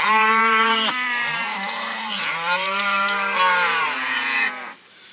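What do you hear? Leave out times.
Beef cattle bawling: a run of long, drawn-out moos one after another, each rising and falling in pitch, with short breaks between them.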